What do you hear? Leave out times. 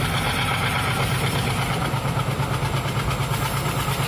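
Passenger coaches rushing past with wind noise.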